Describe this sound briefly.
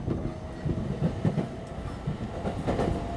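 JR East E231 series 500 Yamanote Line commuter train pulling away from a station, heard from inside the carriage.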